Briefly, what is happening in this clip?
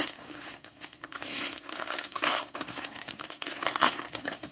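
Foil wrapper of a football trading-card pack being torn open and crumpled by hand: a long run of irregular, crisp crinkles and tearing rustles.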